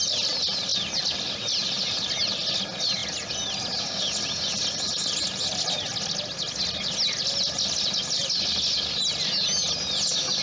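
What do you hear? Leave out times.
A colony of baya weavers chattering and chirping around their hanging nests: a dense, continuous twittering of many birds at once.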